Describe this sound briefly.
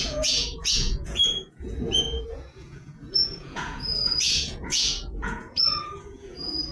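Male ultramarine grosbeak (azulão) singing and calling.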